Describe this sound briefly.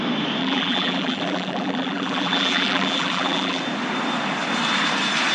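Bombardier Challenger 300's twin Honeywell HTF7000 turbofans. First comes a steady high whine while taxiing.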